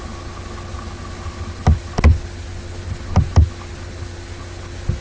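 Pneumatic brad nailer firing brad nails through plywood into the wooden frame beneath, in several sharp shots. The loudest come in two quick pairs near the middle, over a steady low hum.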